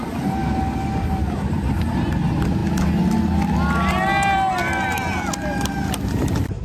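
A crowd shouting and cheering over the running engine of a Chevrolet C10 pickup at a burnout pad. About six and a half seconds in it cuts off abruptly to a man speaking.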